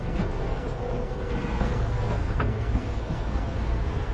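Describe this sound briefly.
Wind buffeting the microphone and sea water washing along a small fishing boat's hull, over a steady low rumble with a faint hum. A few sharp ticks stand out.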